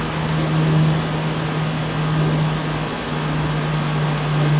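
Steady low mechanical hum over outdoor background noise.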